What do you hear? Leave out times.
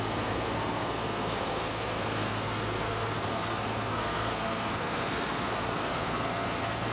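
Single-engine light aircraft's piston engine and propeller heard from inside the cockpit: a steady drone with a low hum and a higher whine over air noise, on the approach to land.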